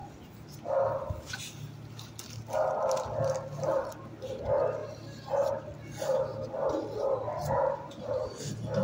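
A dog in a shelter kennel barking repeatedly, short barks coming in quick succession from about a second in, over a steady low hum.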